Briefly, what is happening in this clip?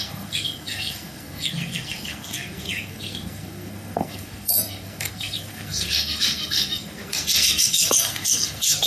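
Hands tossing and mixing sliced ivy gourd in dry flour in a bowl.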